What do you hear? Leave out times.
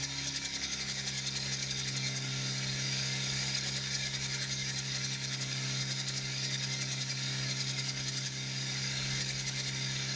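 Rotrex-supercharged 999cc five-port A-series four-cylinder engine running on a dyno.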